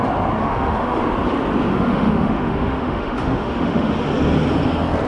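Steady rush of wind and tyre noise from riding a Kaabo Wolf Warrior 11+ dual-motor electric scooter.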